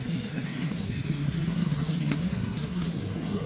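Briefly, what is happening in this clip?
Riverbank ambience: a steady high insect trill, with faint chirping that comes and goes, over a low steady hum.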